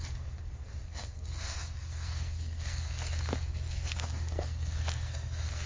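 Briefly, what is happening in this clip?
Hands working loose soil, dry leaves and plastic while planting a seedling: irregular rustles and crackles over a steady low rumble.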